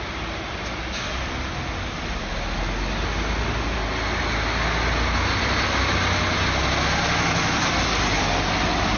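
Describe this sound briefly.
Steady road traffic on a busy city high street, engines and tyres running past.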